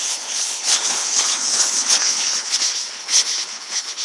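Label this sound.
footsteps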